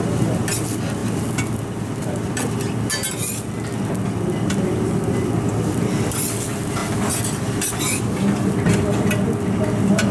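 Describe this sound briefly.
A metal spatula scraping and tapping on a hot flat dosa griddle over a steady sizzle, with sharp clinks as the cut dosa is scraped onto a stainless steel plate.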